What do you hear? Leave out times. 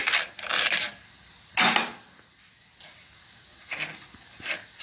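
Small steel carburetor mounting bolts clinking and rattling as they are unthreaded by hand and handled.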